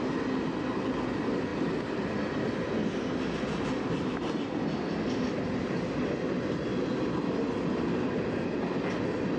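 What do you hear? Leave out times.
Freight cars of a manifest train rolling past close by: a steady rumble and rattle of steel wheels on rail, with scattered clicks of the wheels crossing rail joints.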